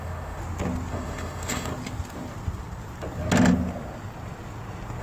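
Plastic spatula scraping and clicking against a metal grill grate while lifting grilled salmon off its skin, with one sharp knock about three seconds in.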